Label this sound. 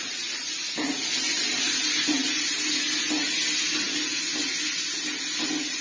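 frying food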